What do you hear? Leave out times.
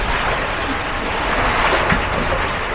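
Water rushing and splashing along the hulls of a sailing trimaran under way.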